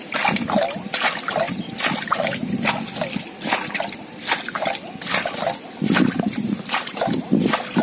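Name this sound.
water splashing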